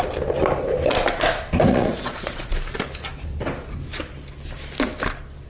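Trading card boxes and pack wrappers being handled and opened: scattered crinkles, taps and small rips of card packaging, in a cluster about a second in and again around five seconds.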